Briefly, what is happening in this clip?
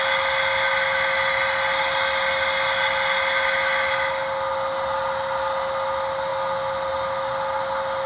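Sound decoder in a model E403 electric locomotive playing the standing loco's electrical equipment through its small speaker.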